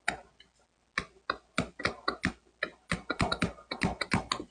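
Stylus tip tapping and clicking on a touchscreen during handwriting: a faint, irregular run of short sharp clicks that grows busier about three seconds in.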